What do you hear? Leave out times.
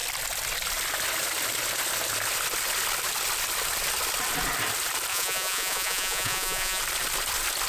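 Running water trickling steadily. Its sound changes abruptly a few times.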